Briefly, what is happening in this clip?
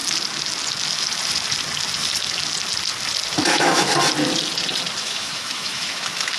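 Eggs and two burger patties sizzling steadily in a frying pan on a wood stove. A spatula scrapes the pan in two longer stretches, and there are a few sharp clicks.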